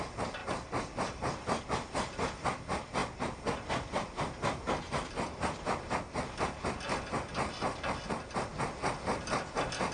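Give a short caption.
Frisco 1630, a 2-8-2 Mikado steam locomotive, working hard under a heavy freight train, heard from atop its tender.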